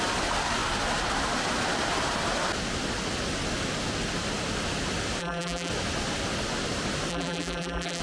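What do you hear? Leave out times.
Waterfall: water pouring over the shallow rim of a rock cascade, a steady rushing.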